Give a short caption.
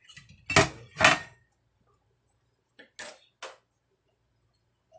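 Scattered metallic clinks and knocks as an amplifier circuit board with its metal heatsink is handled and shifted in the steel chassis.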